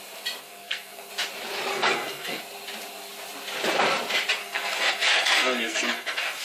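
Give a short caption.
Handling noise: a series of sharp knocks and clicks.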